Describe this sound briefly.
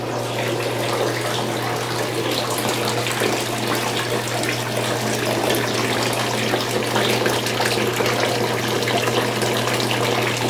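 Submersible water pump running with a low steady hum, its water pouring from a PVC pipe outlet and splashing into the grow bed.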